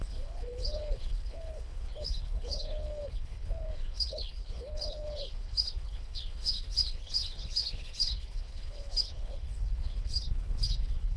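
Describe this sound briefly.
Birds chirping, many short high calls overlapping.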